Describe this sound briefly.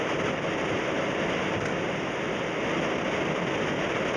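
Steady rushing noise of a Boeing 767 taxiing at night, heard from inside the cockpit, with slow swells and dips in level.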